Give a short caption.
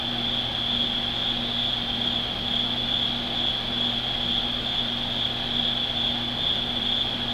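Night insects trilling in a steady, continuous high chorus, over a low steady hum.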